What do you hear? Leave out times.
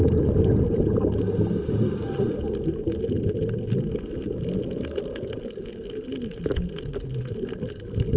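Muffled underwater water noise heard through a camera housing.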